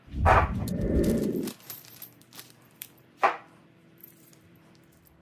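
Metal clicks and clunks of a chrome Harley-Davidson detachable sissy bar being set onto its docking hardware, with a loud low thump about half a second in. About three and a half seconds in comes the loudest, sharpest metallic clunk, which rings briefly afterwards as the bar seats on the docking points.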